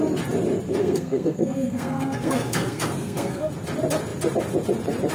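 Birds giving low, repeated cooing and clucking calls, with a few sharp clicks scattered through.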